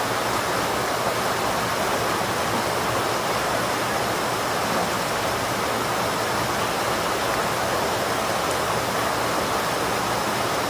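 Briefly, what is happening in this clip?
Small muddy stream running fast over rocks: a steady, even rush of water.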